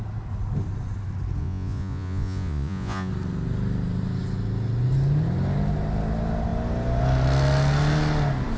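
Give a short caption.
Ducati Streetfighter 1098's L-twin engine through a Quat-D exhaust, heard from a following car.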